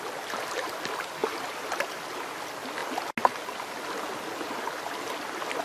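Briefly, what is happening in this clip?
A partly iced-over river running steadily over rocks, a constant rushing flow with many small irregular ticks and splashes.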